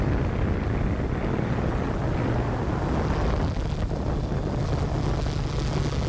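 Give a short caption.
Yuneec Q500 quadcopter's motors and propellers humming steadily in flight, heard from the camera on board, with wind rushing on the microphone.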